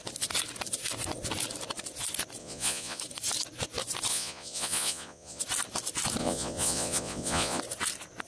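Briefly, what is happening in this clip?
Pink glossy slime being squished by hand and pressed into and pushed out of a plastic ice-cube tray, giving a dense run of quick sticky clicks, pops and crackles.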